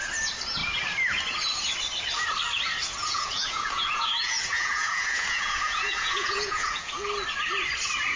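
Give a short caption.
A busy chorus of many birds chirping and calling at once: a dense, overlapping stream of short, quick whistled notes.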